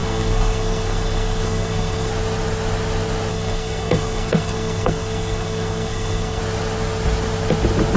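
Steady electrical hum with a constant high tone, broken by three sharp clicks a little after four seconds in and a cluster of fainter clicks and knocks near the eight-second mark.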